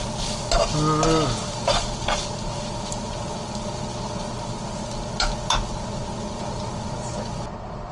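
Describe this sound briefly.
A metal spoon scraping and clicking against a nonstick wok while gochujang-glazed dried pollack is stirred, over a steady low sizzle of the sauce cooking.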